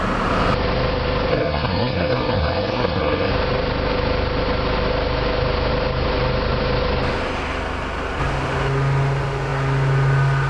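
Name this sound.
forklift engine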